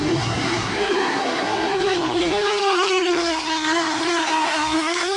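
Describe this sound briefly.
Small hatchback race car's engine revving hard, its pitch climbing and falling back again and again as the driver accelerates, shifts and brakes through a cone slalom.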